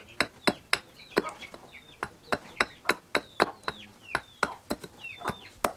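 Small hatchet blade chopping down into a wooden handle blank on a wooden block, paring it to shape with quick sharp chops, about three a second. Chickens cluck in the background.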